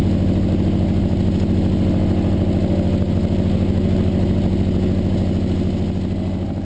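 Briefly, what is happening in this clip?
North American AT-6D's nine-cylinder Pratt & Whitney R-1340 radial engine run up steadily at about 1,500 rpm on the ground, heard from the cockpit. The run-up lets the scavenge pump return oil to the tank.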